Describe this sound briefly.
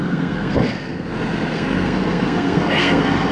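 JCB backhoe loader's diesel engine running steadily as the machine drives, carrying a concrete pipe in its front bucket.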